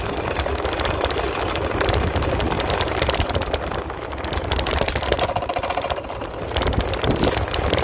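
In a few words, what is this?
wind noise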